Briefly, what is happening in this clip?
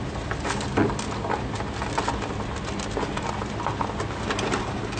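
Small rodent rustling in paper cage bedding: irregular scratchy rustles and light clicks as a hamster moves and burrows, over a faint steady low hum.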